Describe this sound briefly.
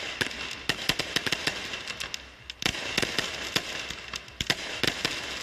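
Fireworks finale barrage.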